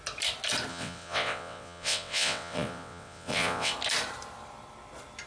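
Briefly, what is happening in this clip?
Hydraulic shop press at work, pressing a steering knuckle and wheel bearing onto the hub.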